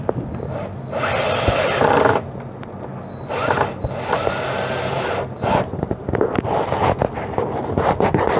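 Black+Decker cordless drill/driver driving screws into the wooden floor of a birdhouse, running in three bursts of one to two seconds each, with clicks and knocks between them.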